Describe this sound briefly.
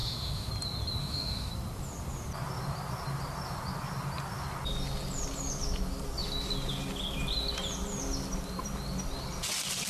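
Woodland birds chirping and singing over a steady low background noise.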